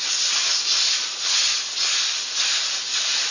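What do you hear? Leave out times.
Compressed-air blowgun hissing as it blows air under a rubber motorcycle handlebar grip, inflating the grip so it slides onto the bar.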